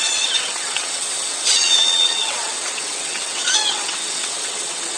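Young kitten mewing in short, high-pitched cries while suckling from a feeding bottle: three mews, the longest and loudest about two seconds in.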